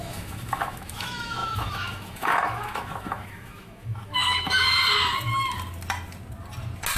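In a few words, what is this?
rooster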